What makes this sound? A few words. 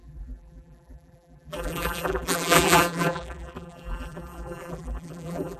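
clothing rustle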